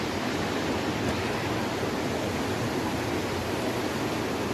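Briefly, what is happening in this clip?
Steady rushing of a waterfall and stream water running over rocks.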